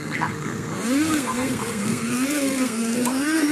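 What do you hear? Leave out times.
Gas string trimmer running hard while cutting down overgrown weeds and brush, its engine speed rising and falling constantly as the line bogs in the growth and frees again.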